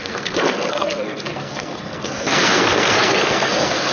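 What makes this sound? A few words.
lapping water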